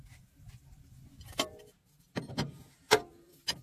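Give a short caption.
Hand tools on a truck's underside.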